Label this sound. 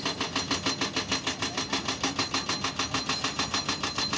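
diesel engine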